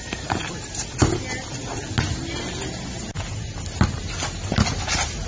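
A basketball bouncing on a concrete court: several sharp, irregularly spaced bounces.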